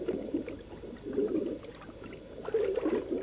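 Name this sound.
water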